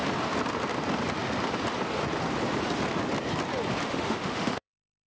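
Wooden roller coaster train rattling and clattering along its timber track, heard from on board the moving train. The sound cuts off suddenly near the end.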